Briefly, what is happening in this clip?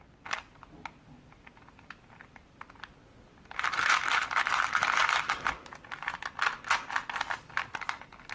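Plastic clicking and clacking of a 2x2 Rubik's cube being turned quickly. A long run of rapid turns comes first.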